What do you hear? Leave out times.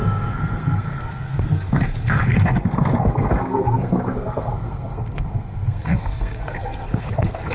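Scuba diver breathing through a regulator, heard underwater.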